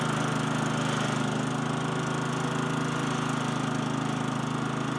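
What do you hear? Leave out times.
Riding lawn mower's engine running steadily as it tows a loaded trailer by a rope.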